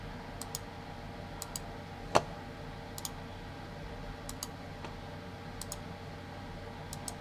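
Computer mouse button clicking, each click a quick pair of ticks (press and release), about seven times at roughly one-second intervals. About two seconds in there is one louder knock. A faint steady hum runs underneath.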